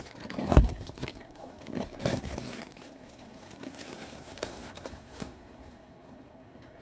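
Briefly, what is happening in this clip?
Plastic wrapping and cardboard crinkling and tearing in irregular bursts, with a few sharp taps, as a sealed box of hockey card packs is opened.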